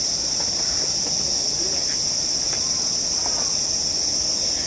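Summer cicada chorus in the park trees: a loud, steady, high-pitched drone that never lets up.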